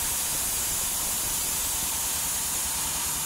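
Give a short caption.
Band sawmill running without cutting.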